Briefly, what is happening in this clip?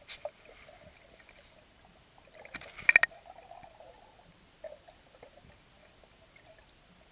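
Muffled underwater sound through a camera's waterproof housing: scattered clicks and crackles.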